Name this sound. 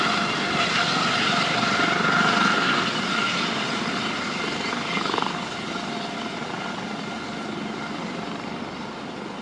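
helicopter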